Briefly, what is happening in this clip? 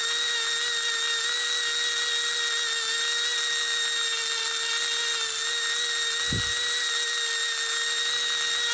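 Handheld rotary tool fitted with a carbide burr, running with a steady high whine as it grinds into pine wood.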